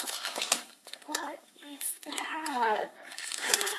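Quick clicks and rustling as a plastic-bagged toy is pulled out of a cardboard advent-calendar door, then a woman's drawn-out wordless exclamations of surprise.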